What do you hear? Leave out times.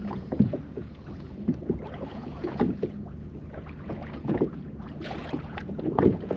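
Water slapping and knocking against a Perception Pescador Pilot 12 fishing kayak, mixed with irregular handling knocks as the angler works on his fishing tackle.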